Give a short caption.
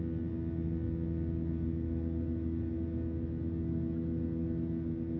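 Airliner cabin noise: the aircraft's engines give a loud, steady drone with several constant low hum tones over an even rushing hiss, unchanged throughout.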